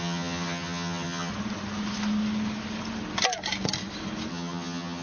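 A steady engine-like hum over a hiss, with a short clatter of metal strikes and a brief squeal about three and a half seconds in.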